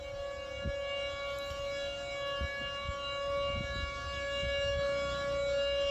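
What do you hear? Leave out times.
Outdoor tornado warning siren, a Hor siro-drone, sounding a steady tone at one pitch.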